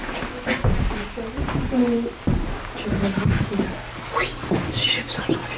Chartres, France - Creative arts store
A small walk into a creative arts store. This is located in a very old traditional house.
30 December 2015